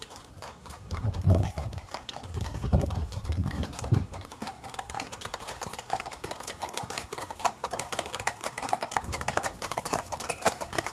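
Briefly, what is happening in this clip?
Horses' hooves clip-clopping at a walk on a tarmac road as a team pulls a horse-drawn hearse, the steady clatter growing louder as the horses come near. A few dull low thumps stand out.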